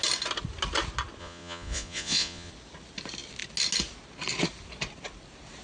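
Metal clinks and clanks from a hive-weighing lever frame and its hanging dial scale as they are hooked on and worked. It comes as a string of sharp metallic clicks, loudest just after the start and again about two and four seconds in.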